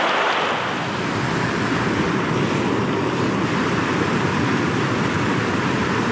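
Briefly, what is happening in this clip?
Whitewater rapids of a rocky river rushing over boulders and small cascades in a steady, even wash of noise.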